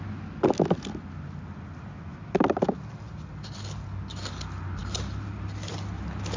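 Two short bursts of hard knocks about two seconds apart, each a quick run of three or four strikes, from hands-on potato harvesting in a garden bed, followed by faint rustling of soil and plants.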